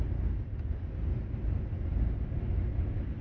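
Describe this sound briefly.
Moving bus heard from inside the cabin: a steady low engine and road rumble.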